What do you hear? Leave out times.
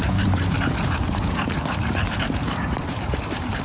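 A dog panting on a walk, with scattered light clicks on the concrete pavement.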